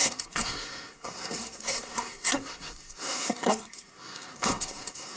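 Irregular sharp clicks and knocks over rustling: a hand tobacco planter being worked into the soil as seedlings are handled and set.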